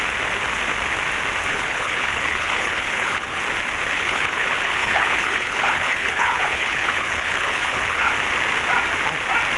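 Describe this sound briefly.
Steady rain hiss.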